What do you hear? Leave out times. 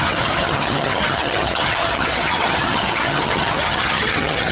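Hailstorm: hail and rain coming down hard together, a steady, dense hiss.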